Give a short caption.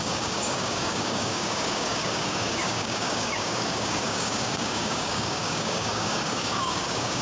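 Outdoor garden ambience.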